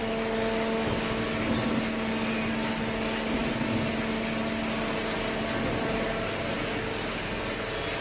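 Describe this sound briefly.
Horizontal cardboard baler plant running: a steady machine drone with a humming tone from its motors, swelling briefly a few times, especially late on.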